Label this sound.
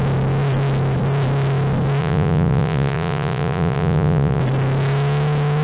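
race car engine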